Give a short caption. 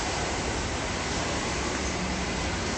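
Steady low rumble with a hiss over it, as heard while walking through an airport terminal concourse.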